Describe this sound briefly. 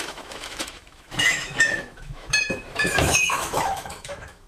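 Dishes and glasses clinking and knocking together in a kitchen sink during washing-up, with short ringing tones.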